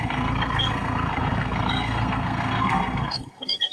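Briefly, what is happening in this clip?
A truck engine runs steadily.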